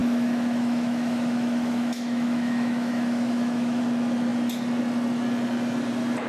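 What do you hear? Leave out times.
Corded electric dog-grooming clippers running with a steady hum while shaving down a schnauzer puppy's matted coat.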